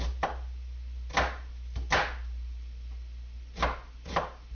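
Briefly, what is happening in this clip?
Kitchen knife dicing an onion on a wooden cutting board.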